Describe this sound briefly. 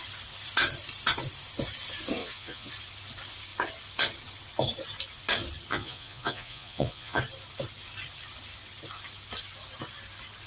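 Minced garlic and ginger sizzling in hot oil in a wok, with a steady hiss. A wooden spatula scrapes and knocks irregularly against the pan as the aromatics are sautéed.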